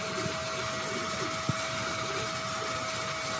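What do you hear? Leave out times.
Electric heat gun running steadily: its fan blows with a continuous whirring hiss and a constant hum, playing hot air over a thin bent wooden slat to soften it for shaping.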